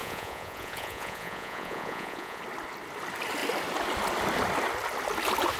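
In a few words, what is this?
sea waves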